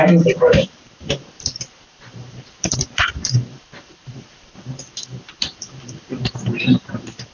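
Typing on a computer keyboard: irregular, quick key clicks as a sentence is written. A brief voice in the first second is the loudest sound.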